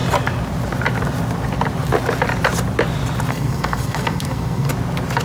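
Light plastic clicks and taps as a Barbie doll is handled and pressed into the seat of a plastic toy car, with one sharper click about two and a half seconds in, over a faint steady low hum.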